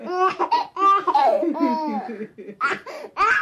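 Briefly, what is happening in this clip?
A baby laughing hysterically in a string of high-pitched bursts.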